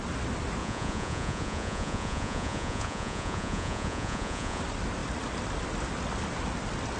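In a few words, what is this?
noise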